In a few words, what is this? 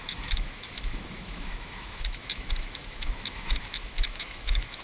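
footsteps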